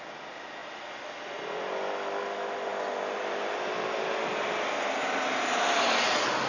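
A road vehicle passing close by: its engine note builds, then drops in pitch as it goes past, with the loudest rush of tyre and air noise about six seconds in, then fading away.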